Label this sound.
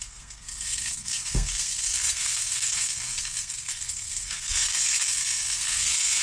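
frying pan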